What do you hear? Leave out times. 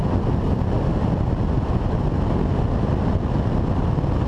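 Steady in-flight rush of a high-wing light aircraft: wind buffeting the wing-mounted camera's microphone over the drone of the engine and propeller.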